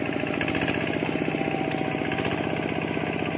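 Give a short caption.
A small engine running steadily with a fast, even pulse.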